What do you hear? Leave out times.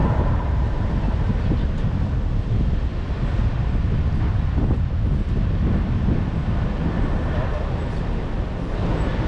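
Downtown city traffic noise with a steady low rumble of cars and the street.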